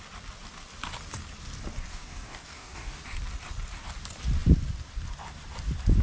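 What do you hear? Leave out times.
A small knife scraping and tapping soil off a porcini mushroom's stem.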